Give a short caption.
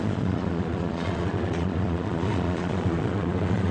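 Double-stack container well cars of a freight train rolling slowly past, their steel wheels running on the rails in a steady rumble.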